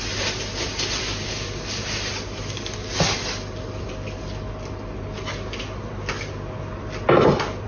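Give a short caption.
A covered enamelled cast-iron pot of vegetables cooking on a stove, heard as a steady low hum with a faint hiss.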